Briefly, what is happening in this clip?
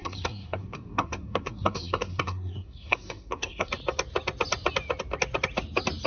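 Rapid clicking and knocking from a Volvo V50 T5 AWD's original front driver's side CV axle being shaken back and forth by hand.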